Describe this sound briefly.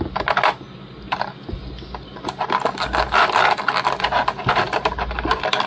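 Small plastic accessory parts clicking and rattling against a clear plastic blister tray as they are picked out by hand.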